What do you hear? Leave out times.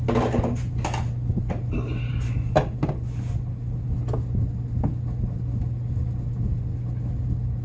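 Steady low machine hum.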